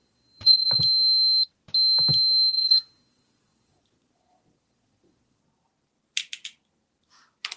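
Battery toy dental tool beeping twice, each a steady high-pitched beep about a second long that starts with a click. Two short light plastic clicks follow near the end.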